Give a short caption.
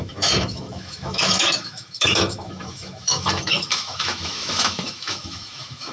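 Shoes scuffing and knocking on wooden beams and dusty rock as people clamber through a narrow cave passage.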